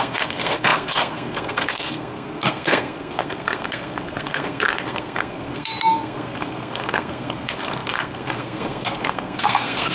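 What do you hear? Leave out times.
A vacuum-sealed plastic bag crinkling as rice is squeezed out of it into a ceramic bowl.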